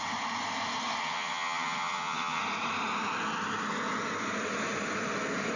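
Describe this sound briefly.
Frank VRaptor turbine of a 1:3 scale Messerschmitt P1110 model jet running: a loud, steady rushing roar with a whine that drifts slowly lower in pitch.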